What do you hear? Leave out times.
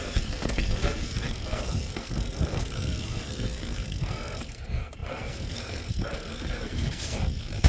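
Mountain bike ridden down a rough, slippery forest trail, heard from the bike: tyres rolling over dirt and roots with the chain and frame rattling over the bumps.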